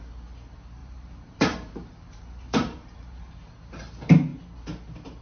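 Kitchen clatter while food is being reheated: three sharp knocks about a second apart, the loudest about four seconds in, then two lighter taps, over a steady low hum.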